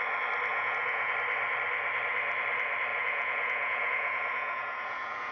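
Lionel O-gauge model trains running on three-rail track: a steady mechanical whir of motors and wheels, with a steady hum through it, easing off slightly about four and a half seconds in.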